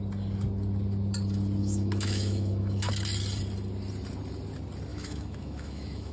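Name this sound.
hedge trimmer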